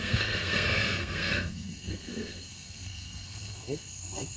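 Water splashing and churning for about a second and a half, which stops suddenly, then insects chirping steadily in the background.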